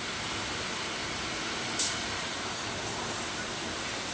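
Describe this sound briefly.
Cutting oil flushing over the work inside a machine tool while a small adjustment screw is machined: a steady hiss and splash of coolant over the machine's hum.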